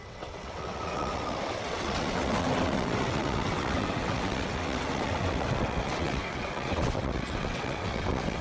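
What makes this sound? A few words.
freight train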